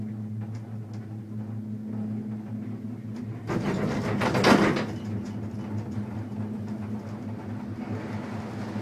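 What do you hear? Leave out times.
Poma gondola lift running: a steady low machine hum.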